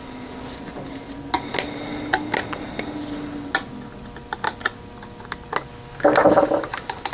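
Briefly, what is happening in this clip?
Scattered sharp clicks and light taps of hands fitting components into a circuit board held in a vise.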